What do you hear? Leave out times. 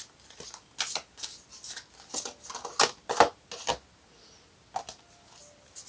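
A deck of tarot cards being shuffled by hand.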